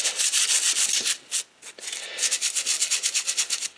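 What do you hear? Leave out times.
Toothbrush bristles scrubbing tarnish off the brass shell of a model steam locomotive, in rapid back-and-forth strokes with a few short pauses.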